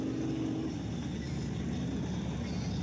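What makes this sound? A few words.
vehicle engine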